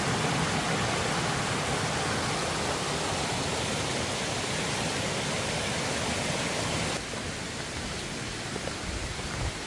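Mountain stream rushing over rocks: a steady wash of water noise that drops suddenly to a quieter level about seven seconds in.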